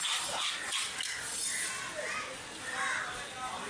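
Background voices at a fish stall, with a few sharp knocks in the first second or so.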